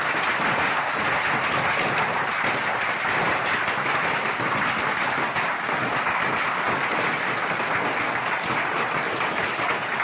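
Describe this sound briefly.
Heavy hail pelting down: a dense, steady clatter of countless hailstone impacts, like loud applause.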